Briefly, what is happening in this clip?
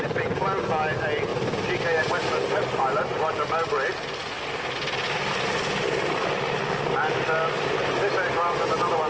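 Royal Navy Merlin HM1 helicopter running steadily, its three turboshaft engines and rotor making a continuous noisy drone, with a public-address commentator's voice heard over it.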